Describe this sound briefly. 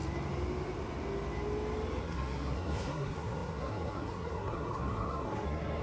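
Transbus Trident double-decker bus heard from inside while under way, its diesel engine and driveline running hard with a heavy low rumble. A whine rises and falls in pitch as the bus speeds up and slows.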